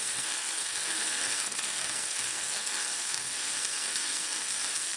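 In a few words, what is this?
MIG welder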